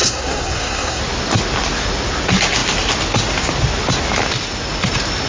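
Short-handled hoe chopping into the soil of the forest floor: a string of sharp strikes, a bit under one a second.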